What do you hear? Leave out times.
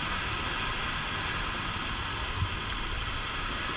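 Wind rumbling steadily on the microphone with a constant hiss, as the hiker walks through the scrub.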